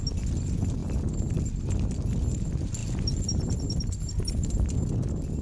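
A Mini RS dog sulky rolling on its 26-inch tyres along a concrete sidewalk behind two trotting Portuguese water dogs: a steady low rumble with a rhythmic clatter in time with the dogs' gait.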